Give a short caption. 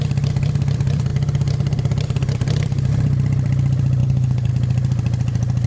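Loud 400cc motorcycle engine running as the bike is ridden.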